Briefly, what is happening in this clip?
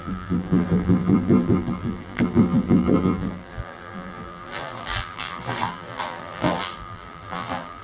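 A wooden stick worked in a plastic cup standing on a plywood floor.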